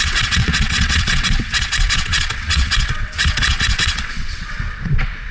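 Airsoft rifle firing full-auto in rapid rattling bursts: a long burst of about two seconds, a second of about a second and a half, and a short one around three seconds in.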